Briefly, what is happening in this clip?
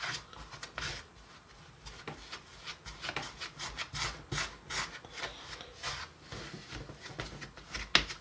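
Wooden spoon stirring and scraping crumbly cookie mix in a small plastic mixing bowl: a run of soft, irregular rubbing strokes. The dry mix is being pressed against the side of the bowl until it clings into a dough.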